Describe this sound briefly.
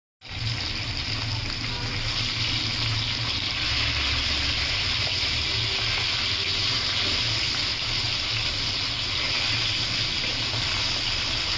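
Hot oil sizzling steadily as whole climbing perch (koi fish) fry in a pan.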